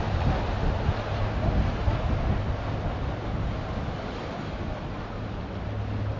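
Sea surf washing over a rocky shore, a steady rushing noise, with wind buffeting the microphone.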